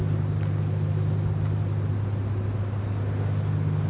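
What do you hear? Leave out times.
Bulk carrier's engines as the ship steams past: a steady, deep drone with a couple of low humming tones.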